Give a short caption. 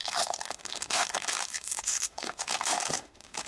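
Foil trading-card pack wrapper being torn open and crinkled by hand: a dense, irregular run of crackling and tearing.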